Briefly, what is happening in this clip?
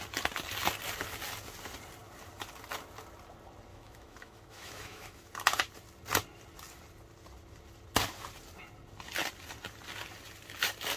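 Plastic stretch-wrap film being pulled and peeled off a parcel by hand, crinkling and crackling in irregular bursts with occasional tearing.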